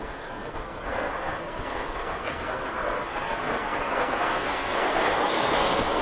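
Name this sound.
bicycle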